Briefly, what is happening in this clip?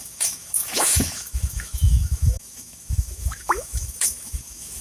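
Topwater fishing lure being worked back across the water surface: a few sharp pops and splashes.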